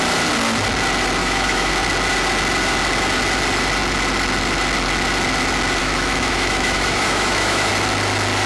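Motorcycle engine running at road speed with wind and road noise, loud, as picked up by a camera mounted on the bike. Its low note changes about a second in and again near the end.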